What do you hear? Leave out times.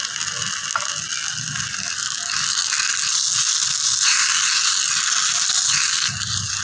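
Chopped tomato and onion sizzling in oil in a miniature clay pot while being stirred with a tiny wooden spoon.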